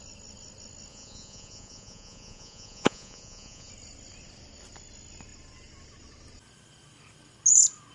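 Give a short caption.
Insects trilling in a fast pulsing rhythm.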